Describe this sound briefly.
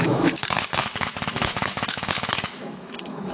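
A man shouts.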